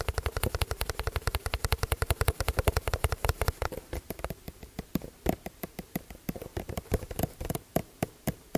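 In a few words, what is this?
tapping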